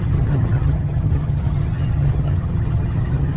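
Steady low rumble of a 2017 Ford F550 shuttle bus under way: engine and road noise heard from inside the passenger cabin.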